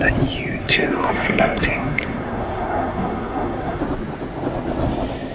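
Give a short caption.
Close-miked whispering in two short stretches.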